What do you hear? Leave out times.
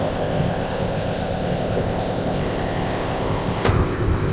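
Single-engine propeller airplane running at steady power.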